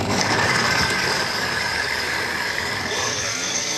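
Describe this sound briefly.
Blender motor running at speed, pureeing a jar full of raw chopped tomatoes, cucumbers and peppers into soup.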